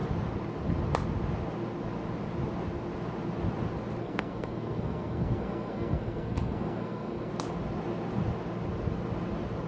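Steady room background noise with a low hum, like a fan or air conditioner running, broken by a few faint, scattered clicks.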